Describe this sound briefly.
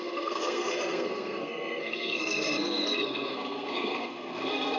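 Radio-controlled scale model trucks driving.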